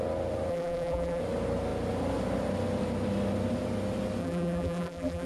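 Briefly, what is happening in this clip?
Yamaha DY-45 boat running fast: a steady engine drone over the rush of the wake and wind.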